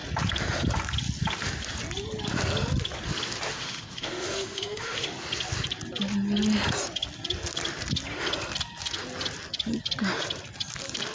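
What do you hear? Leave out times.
Outdoor walking sounds: irregular footsteps and phone-handling knocks over a noisy background, with faint distant voices.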